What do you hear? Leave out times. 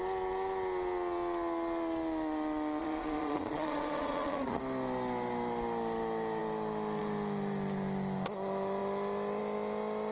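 1000 cc superbike engine at race pace, heard from on board.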